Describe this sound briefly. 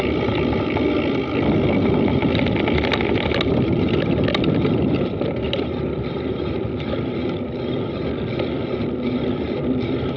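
Mountain bike rolling fast down a dirt track: a steady rush of tyre and air noise, broken now and then by sharp knocks and rattles as the bike hits bumps.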